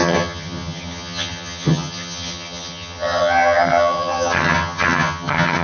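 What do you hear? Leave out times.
Sharp knocks of a knife chopping on a cutting board, several times.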